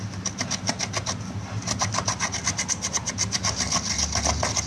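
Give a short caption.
Pressed eyeshadow powder being scraped and crushed out of its palette pans with a small stick.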